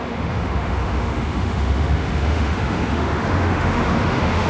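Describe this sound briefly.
Wind rushing over the phone's microphone and street noise while riding an electric scooter along a city street.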